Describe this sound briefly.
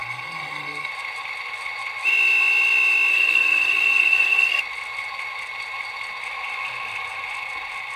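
Sound decoder of a Roco HO model of the SNCF BB 67349 diesel locomotive, playing a diesel engine running through the model's small speaker.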